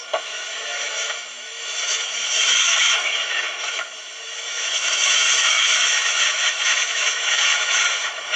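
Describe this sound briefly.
Cabin noise of a Holden Rodeo ute with a turbocharged C20LET four-cylinder engine being driven on a race track.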